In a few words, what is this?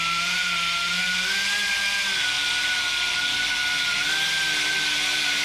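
die grinder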